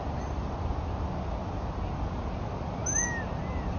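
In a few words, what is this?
quail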